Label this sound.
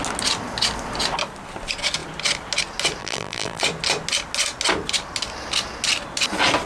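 power drill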